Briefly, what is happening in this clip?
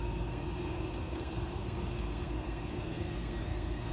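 Steady night-time insect chorus: a high, evenly pulsing trill that never lets up, with a low steady hum underneath.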